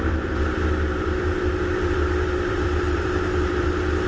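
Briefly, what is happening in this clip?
Gyroplane engine and propeller running steadily in flight, heard from onboard, under a heavy low rumble of wind on the microphone.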